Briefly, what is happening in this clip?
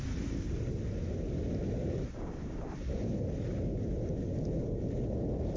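Wind buffeting a GoPro Hero5 Black's microphone on a downhill ski run, a loud, steady low rumble mixed with skis sliding on snow.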